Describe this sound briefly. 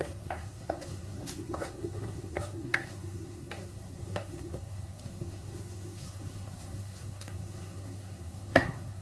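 A flat spatula scraping and tapping against a black handi while stirring golden-brown fried onions and curry leaves in hot oil.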